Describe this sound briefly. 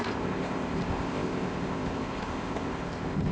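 Engine hum and road noise of a moving car heard from inside the cabin.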